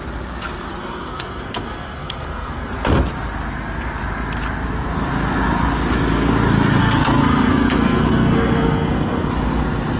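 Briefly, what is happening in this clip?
Handling noise around a parked car.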